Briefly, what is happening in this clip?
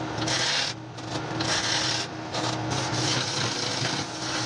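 Wood lathe spinning a long wooden baluster blank while a hand-held turning tool cuts into it: a rough scraping hiss that keeps breaking off and starting again as the tool is pressed in and eased off, over the steady hum of the lathe motor.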